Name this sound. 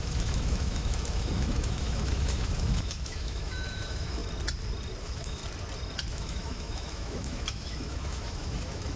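wood fire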